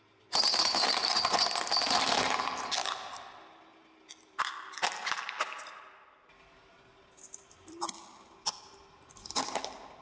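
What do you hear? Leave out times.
Plastic toys and other objects cracking and crunching as they are crushed under a car tyre: a string of separate sharp cracks.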